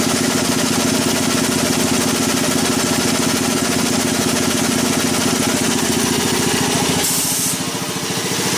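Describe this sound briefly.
Quincy 325 air compressor running steadily, its belt-driven pump and electric motor making a dense, even mechanical hum.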